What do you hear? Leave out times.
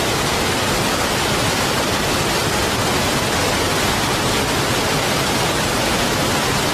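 Waterfall: falling water making a steady, even rush.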